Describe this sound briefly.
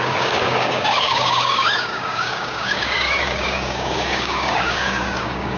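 Electric motor of a 1/8-scale RC truck (Thunder Tiger EB4 G3) whining up and down in pitch as the truck accelerates and slows, with its tyres scrabbling on loose dirt.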